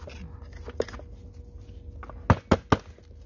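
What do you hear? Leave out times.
Metal spoon scraping and scooping gritty potting mix into a small pot while repotting a succulent, grains rattling and trickling, with scattered clicks of the spoon on the pot.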